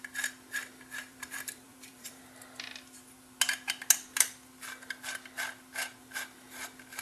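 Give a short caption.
Hand screwdriver backing small screws out of the aluminium case of a 5-watt FM stereo transmitter: irregular runs of small metallic clicks and scrapes as the tip turns in the screw heads.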